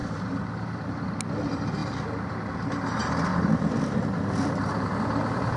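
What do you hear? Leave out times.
Engine of the NZR TR-class shunting locomotive TR 81 running as it travels along the track, growing steadily louder as it draws near and passes close by.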